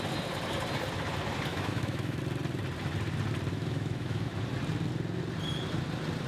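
Road traffic: vehicle engines running with a steady low rumble.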